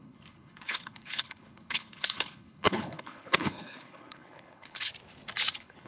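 Semi-automatic shotgun drill from an empty chamber: shells clack in one after another as the magazine tube is loaded and the action closes, then two shotgun shots about 0.7 seconds apart, a metallic ring after the second. Near the end come two more clacking shells, a reload made while moving.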